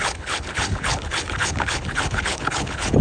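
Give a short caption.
Fresh carrot being grated on a metal box grater standing on a wooden cutting board: a fast, steady rasping of strokes, broken by two short pauses, with a few dull knocks of the grater and carrot against the board.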